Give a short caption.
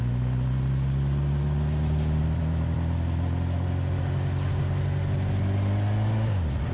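Honda CB1000R inline-four running through a G&G aftermarket exhaust with the baffle fitted, ridden on the road.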